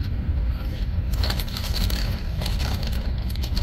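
Plastic packaging crinkling and rustling faintly as it is handled, with small irregular clicks that grow busier from about a second in.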